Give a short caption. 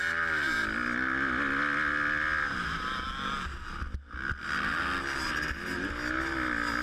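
Dirt bike engine heard from the rider's helmet, revving up and falling back again and again as the throttle is worked around the motocross track.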